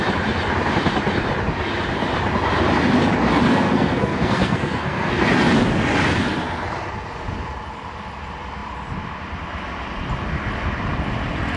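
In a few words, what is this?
passenger train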